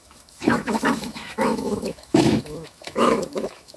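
Maremma sheepdog puppy growling in play, in four short bouts starting about half a second in.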